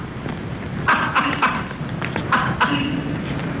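A man clicking his tongue, a quick series of sharp clucks in two short runs, one about a second in and one about two and a half seconds in.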